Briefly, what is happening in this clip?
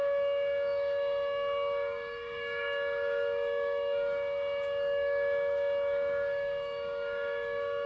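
Tornado warning siren, a civil-defense type, sounding a steady two-pitch alert tone. Its loudness swells and dips slightly.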